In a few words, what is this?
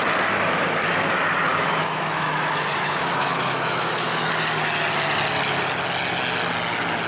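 aircraft engine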